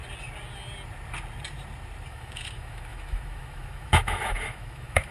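Steady low rumble of a boat, with a few sharp clicks and knocks from pliers working at a hook caught in a shark's mouth, the loudest about four seconds in.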